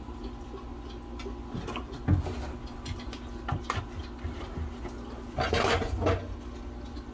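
Kitchenware being handled on a stovetop and counter: a few light clinks and knocks, then a louder clatter of several quick hits near the end.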